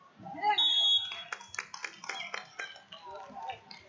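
Hands clapping quickly and steadily, about five claps a second, over voices in a gym, with a brief high whistle-like tone about a second in.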